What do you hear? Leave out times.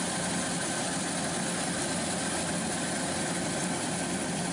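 Kubota DC-93 combine harvester's diesel engine running steadily under load as the machine cuts and threshes ripe rice. It is a loud, even drone that doesn't change.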